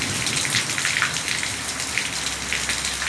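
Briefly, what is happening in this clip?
Steady rain falling on wet concrete, an even hiss dotted with sharp ticks of individual drops.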